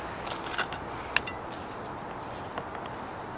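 Hands handling a raw plucked bird on a plate at a wooden table: a few short, soft clicks and taps, the sharpest about a second in and a pair near the end, over a steady background hiss.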